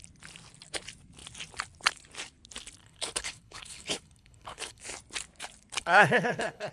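A rapid, irregular run of short crunching clicks over a low hum, with a wavering, pitched cry about six seconds in that lasts a little over a second and is the loudest part.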